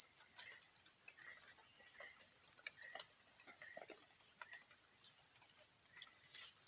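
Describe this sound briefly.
Chorus of tropical forest insects.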